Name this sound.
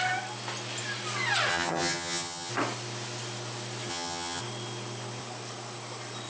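cat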